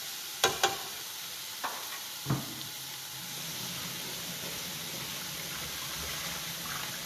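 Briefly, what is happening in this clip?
Small shrimp sizzling steadily as they fry with sugar in a pan over a gas flame.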